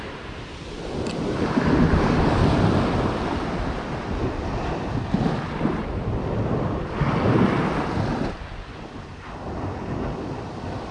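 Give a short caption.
Small sea waves washing onto the shore.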